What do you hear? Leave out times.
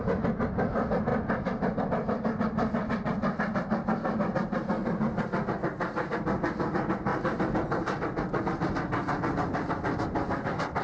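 Southern Railway U class 2-6-0 steam locomotive 31806 working uphill with a train: a fast, steady, continuous beat of exhaust mixed with the run of the coaches.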